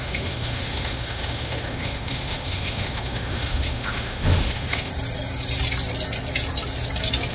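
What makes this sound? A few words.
water tap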